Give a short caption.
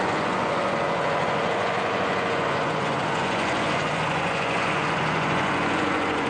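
Caterpillar 3306 inline six-cylinder diesel engine of a 175 kVA generator set, running at a steady, unchanging speed.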